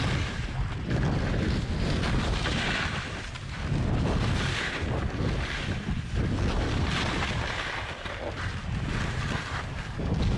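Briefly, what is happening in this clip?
Wind rushing over the microphone while skis slide and turn through soft, tracked snow, the noise rising and falling in uneven surges with the turns.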